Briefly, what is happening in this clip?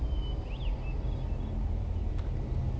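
Outdoor woodland ambience: a steady low rumble, with small birds chirping in several short clusters over it.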